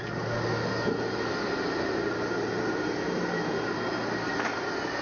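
Industrial vacuum blower running steadily: a rushing noise with a low hum and a few faint, steady whistling tones, swelling up over the first half-second.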